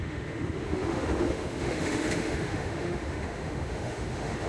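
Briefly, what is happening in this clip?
Outdoor street ambience: a steady, even rumble of distant traffic with wind noise on the phone's microphone.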